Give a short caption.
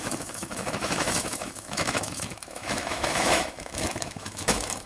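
Hands preparing a meal in a small metal cooking pot: a plastic food bag crinkling, water poured into the pot, and scattered clinks and knocks of the pot and its lid.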